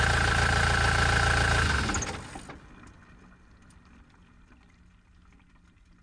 Sound effects > Vehicles
Ford 115 T350 - Engine from front under
115, Single-mic-mono, Ford-Transit, T350, August, Tascam, France, A2WS, SM57, Ford, Van, Old, 2003, FR-AV2, 2025, Vehicle, 2003-model, Mono